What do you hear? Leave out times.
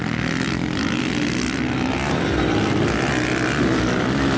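Several motocross bikes' engines running and revving on the track. Their pitch rises and falls quickly as the throttles open and close.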